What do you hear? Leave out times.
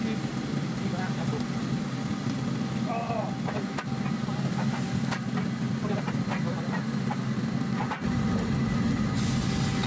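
Steady low rush of a commercial gas wok burner, with a metal ladle scraping and knocking against a carbon-steel wok as sliced meat and cabbage are stir-fried.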